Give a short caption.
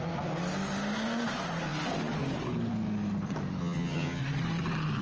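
Turbocharged four-cylinder rally car engines (Mitsubishi Lancer Evo, Skoda Fabia R5) revving hard as the cars slide round corners on ice. The engine note swings up and down with throttle and gear changes.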